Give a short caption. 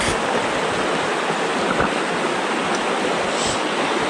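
Shallow mountain river rushing over stones, a steady rush of water.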